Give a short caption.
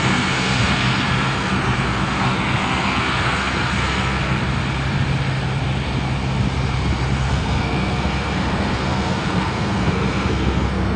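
Fixed-wing aircraft engines running close by: a loud, steady drone with a low hum under it.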